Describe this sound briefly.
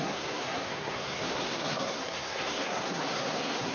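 Small Mediterranean waves breaking and washing up the beach.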